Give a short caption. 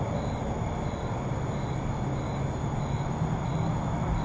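Steady outdoor night ambience: a continuous low rumble and hiss.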